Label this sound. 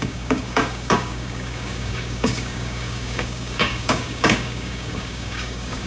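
spatula and skillet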